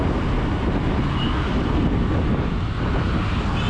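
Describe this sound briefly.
Steady rush of wind over the microphone with engine and tyre noise from a motorcycle riding at speed on a wet road.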